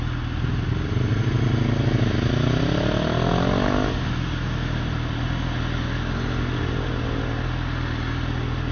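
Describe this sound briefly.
Motorcycle engine idling steadily at a standstill.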